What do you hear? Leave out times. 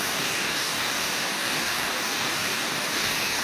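Steady rush of the Brooks River's fast water churning into white foam, an even, unbroken sound with no separate splashes standing out.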